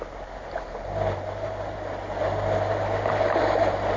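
Chevrolet Niva SUV wading through a flooded road, its engine running steadily at low revs with water washing around the wheels. The engine hum comes in about a second in.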